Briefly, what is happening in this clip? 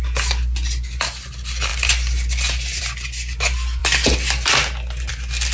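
Packaging being crinkled and torn open by hand to get a piece of jewelry out.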